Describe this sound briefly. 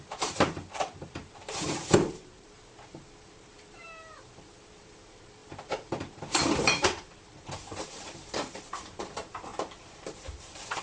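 Cat flap rattling and knocking against the door in bursts of sharp clatters as an overweight cat wriggles its body through it. Two faint short meows come in the quieter gaps.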